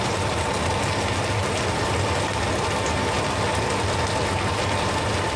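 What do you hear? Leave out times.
Onion and red peppers sizzling steadily in olive oil in a frying pan as fried aubergine is tipped in, with a low steady hum underneath.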